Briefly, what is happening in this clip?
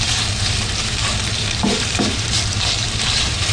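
Thin-sliced marinated beef and ginger searing in hot oil in a nonstick skillet, sizzling steadily, with scattered taps and scrapes of a wooden spatula against the pan and a steady low hum underneath.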